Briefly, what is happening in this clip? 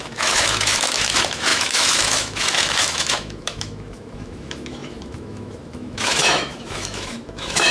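Parchment paper crinkling and rustling as a loaf of dough on it is lowered into a preheated cast-iron Dutch oven.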